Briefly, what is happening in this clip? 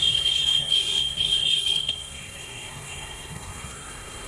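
Road vehicles passing.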